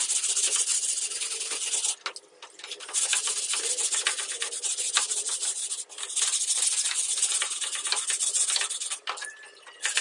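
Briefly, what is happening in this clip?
A flat wooden block scrubbed hard back and forth over the rusty steel blade of a meat cleaver, wet in a tub of water, scraping the rust off.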